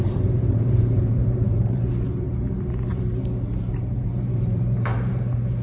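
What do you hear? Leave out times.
Steady low room hum.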